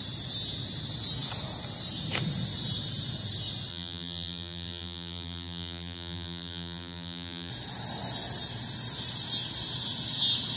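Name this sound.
cicada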